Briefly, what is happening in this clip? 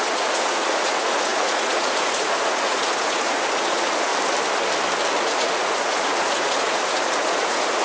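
Heavy rain falling steadily: a dense, even hiss of countless drops, bright and high with little low rumble.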